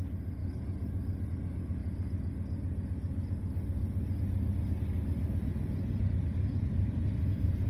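Two GE C44-9W diesel-electric locomotives heading an intermodal freight train: a steady low engine rumble that grows gradually louder as the train approaches.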